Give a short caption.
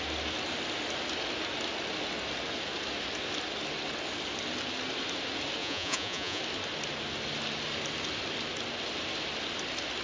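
A long G scale model train of tank cars rolling along garden track: a steady hiss of many wheels on the rails.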